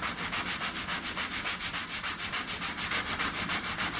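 Handheld sanding block scrubbing back and forth over dried spackling paste in quick, even strokes, about six a second.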